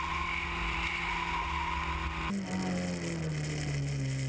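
Onboard sound of a front-wheel-drive VW Polo race car's engine running steadily at high revs, with strong wind and road noise. About two and a half seconds in, the sound cuts to inside the cabin, where the engine revs fall steadily.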